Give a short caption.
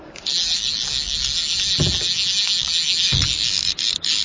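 Fly reel's drag buzzing in stretches as a hooked fish pulls line off, starting and stopping several times. Under it, wind rumbles on the microphone.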